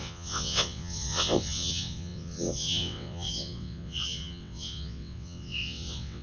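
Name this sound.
animal calls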